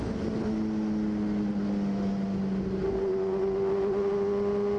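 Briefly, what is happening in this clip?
Kawasaki ZX-6R's inline-four engine running at steady cruising revs.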